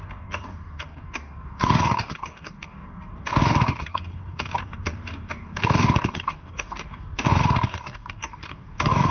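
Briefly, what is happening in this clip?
Old David Bradley two-stroke chainsaw, long stored and primed with fuel poured in, being pull-started.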